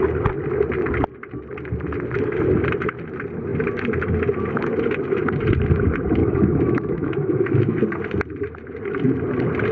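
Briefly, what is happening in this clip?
Muffled underwater rumble of scuba regulator exhaust bubbles, heard through a waterproof camera housing. The churning noise runs steadily and dips briefly a few times.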